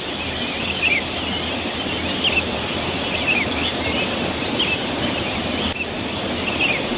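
Morning birdsong: many short, high chirps, roughly one or two a second, over a steady rushing hiss.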